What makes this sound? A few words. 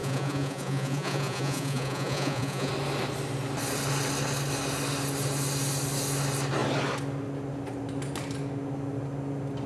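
gas torch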